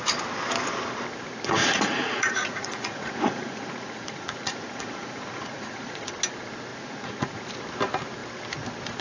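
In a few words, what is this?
screwdriver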